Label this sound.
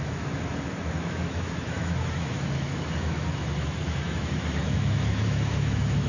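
road traffic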